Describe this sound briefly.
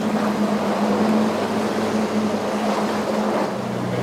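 Motorboat engines running through rough water, a steady drone that wavers slightly in pitch, over a wash of water and wind.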